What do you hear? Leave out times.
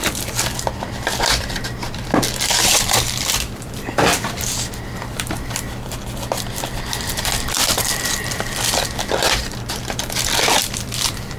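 Plastic wrapping on sealed trading-card boxes and packs crinkling and tearing as they are opened by hand, in irregular sharp crackles with short pauses between them.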